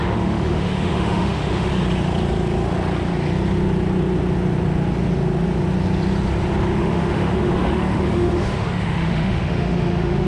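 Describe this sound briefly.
Racing kart's motor heard onboard, running hard around the lap, its pitch rising and falling gently as the kart accelerates out of corners and lifts into them.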